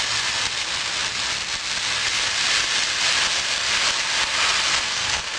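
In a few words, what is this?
batter sizzling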